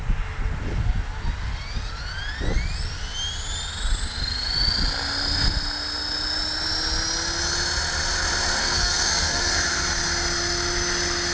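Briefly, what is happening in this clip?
Electric Align T-Rex 500 RC helicopter spooling up.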